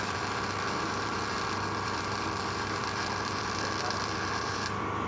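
Steady machine hum with a few constant tones over a background hiss; the upper hiss cuts off abruptly about five seconds in.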